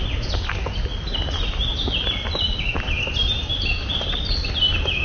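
Footsteps walking on a dirt forest path, with a songbird singing a long run of quick high notes that step down in pitch, over a steady low rumble.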